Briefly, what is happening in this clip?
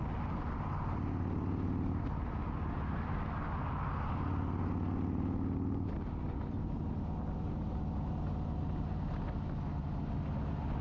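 Harley-Davidson motorcycle's V-twin engine running, its pitch stepping up and down several times as engine speed changes.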